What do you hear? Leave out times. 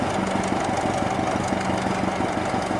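Engine of a Pioneer 30 antique tractor running steadily under load while pulling a gang plow, with a rapid, even beat.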